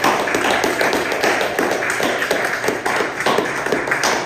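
Audience applauding, with one person's hand claps standing out close by.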